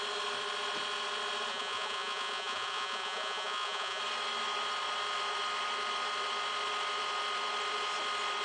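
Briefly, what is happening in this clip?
A rope-clutch load-test rig running with a steady mechanical whine as it pulls tension onto a braided line gripped in a clutch.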